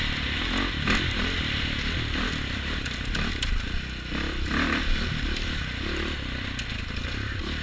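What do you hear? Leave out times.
Dirt bike engine heard from the rider's helmet as the bike is ridden along a rough forest trail, the revs rising and falling with surges of throttle. Knocks and rattles from the bike bouncing over the rough ground run through it.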